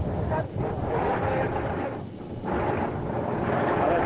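Wind buffeting an outdoor camcorder microphone: a loud, steady rumble.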